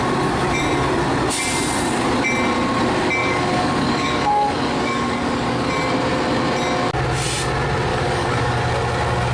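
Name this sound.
passenger train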